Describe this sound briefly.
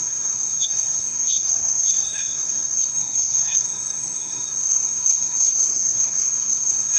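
Loud, steady, high-pitched drone of insects.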